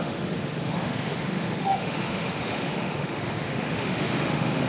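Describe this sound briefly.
Outdoor ambience.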